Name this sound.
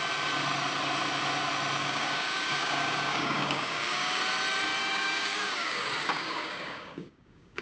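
drill press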